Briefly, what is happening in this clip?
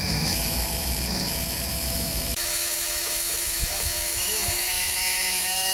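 Ford Model T trembler ignition coil buzzing steadily as its vibrator points fire sparks across a static spark gap.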